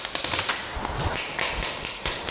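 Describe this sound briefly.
Paintball markers firing.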